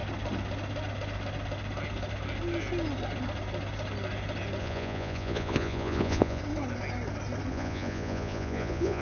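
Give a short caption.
A motor vehicle engine idling steadily, under the chatter of people talking, with a few brief clicks.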